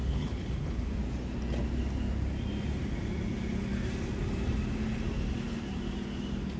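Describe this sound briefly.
A car driving through city traffic, heard from inside the cabin.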